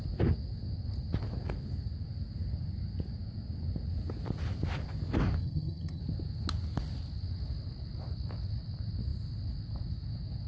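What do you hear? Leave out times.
A steady, high insect trill, like a cricket's, runs throughout. Over it come scattered clicks, knocks and rustles from hands working in wet mud and leaf litter, a few of them sharper.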